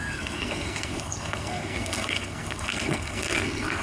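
Dogs, a Malamute and a Husky, eating roast vegetables and chicken off plates: a few sharp clicks and crunches of chewing, spread out a second or so apart.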